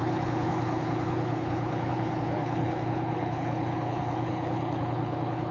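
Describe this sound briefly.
An engine running while pushing a bow wave through floodwater, over a rushing wash of water.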